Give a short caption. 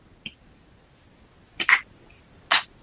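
A few isolated sharp clicks of computer keyboard keys being typed on.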